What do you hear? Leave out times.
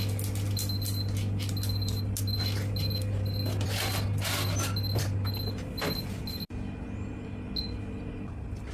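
Light clicks and taps of glass and plastic food containers and fruit being handled.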